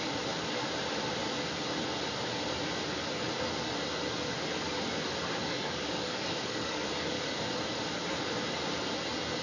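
Washing machine running a wash, with water and laundry churning in the drum: a steady, even noise.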